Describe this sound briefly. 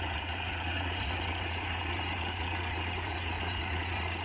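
Truck-mounted borewell drilling rig running steadily, compressed air blasting water and slurry up out of the bore, over the deep, constant hum of the rig's engine and compressor.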